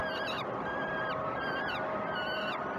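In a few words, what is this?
bird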